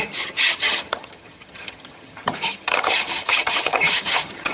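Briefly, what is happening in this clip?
Clothing rustling as hands rub and pat along trousers and shirt, in a quick run of short scuffs.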